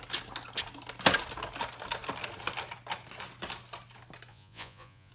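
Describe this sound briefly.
Big Shot die-cutting machine being hand-cranked, a plate sandwich holding a stitched circle framelit passing through its rollers to cut the shape: a run of irregular clicks and knocks.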